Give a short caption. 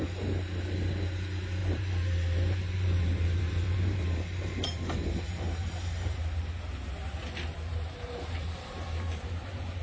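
Heavy Hyundai dump truck's diesel engine running with a steady low drone while it raises its tipper bed and dumps a load of sand, with a few short knocks.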